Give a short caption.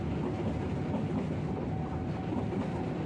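A passenger train's coaches rolling past close by, the steel wheels rumbling on the rails with a thin steady tone over the noise.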